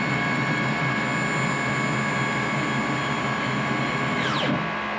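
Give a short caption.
CNC milling machine running with a steady whine made of several high tones.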